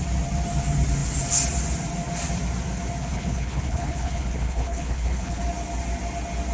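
Steady low rumble with a faint steady whine above it, and two light clicks about one and a half and two and a half seconds in.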